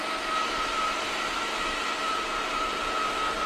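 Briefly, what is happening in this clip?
Steady jet whine and hum around a Boeing 777-200ER airliner during pushback.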